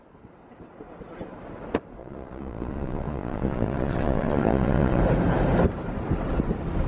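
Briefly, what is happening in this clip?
Wind rushing over the microphone on top of the engine and road noise of a moving vehicle, loud and steady.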